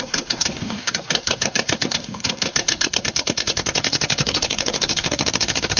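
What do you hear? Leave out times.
VW four-cylinder engine on a stand.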